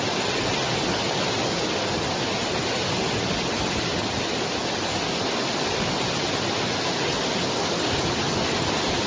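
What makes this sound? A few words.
floodwater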